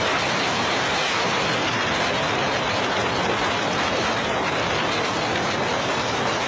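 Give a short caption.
Narrow wooden boat running at high speed: a loud, steady rush of engine, wind and water spray.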